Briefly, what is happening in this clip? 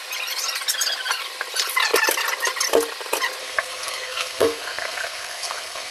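A silicone spatula stirring and scraping a freshly cracked egg into fried rice in a hot skillet, over faint crackling sizzle. Two sharp knocks of the spatula against the pan stand out.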